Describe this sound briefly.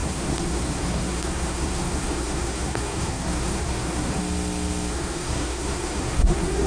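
Steady electrical hum from blank videotape playback, with a few faint scattered clicks and low thumps.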